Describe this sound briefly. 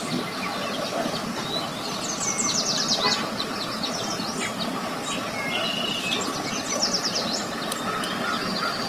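Birds chirping over a steady outdoor background rumble.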